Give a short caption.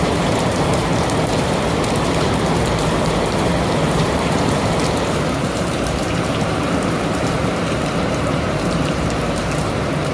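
Steady rain falling.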